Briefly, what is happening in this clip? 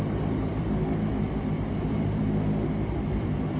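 Dash 8 turboprop engine and propeller at low taxi power, heard from the cabin seat beside the propeller: a loud, steady drone with a deep propeller hum.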